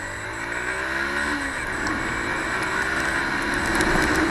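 Motorcycle engine accelerating: the revs climb for about two seconds, then drop at a gear change, and the bike pulls on with the engine and wind noise growing louder as speed builds.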